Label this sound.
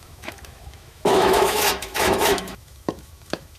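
knife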